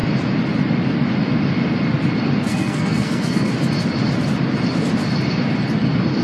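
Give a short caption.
Steady low rumble of running noise inside the passenger cabin of an N700A Shinkansen travelling between stations.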